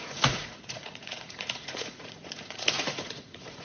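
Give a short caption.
White plastic poly mailer bag crinkling and rustling as it is handled and pulled open.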